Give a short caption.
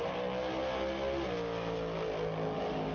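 Outlaw 10.5 drag cars making a pass.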